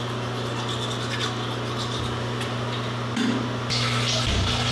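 Manual toothbrush scrubbing teeth, faint, over a steady low hum. A sharp knock comes about three and a half seconds in, and a low thump about a second later.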